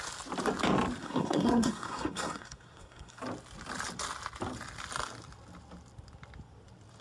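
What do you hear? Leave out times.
Handling noises.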